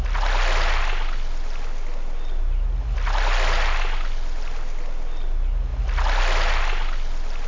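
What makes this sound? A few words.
sea waves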